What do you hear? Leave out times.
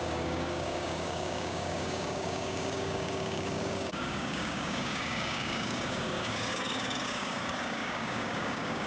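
Road traffic passing at close range.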